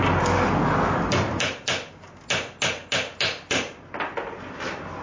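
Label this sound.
basket weaving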